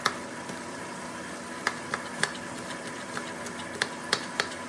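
Kitchen knife chopping onion on a plastic cutting board: several sharp chops at irregular intervals, over a steady hiss of fish deep-frying in oil.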